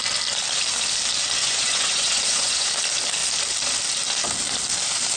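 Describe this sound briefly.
Beef steak searing in hot oil in a frying pan.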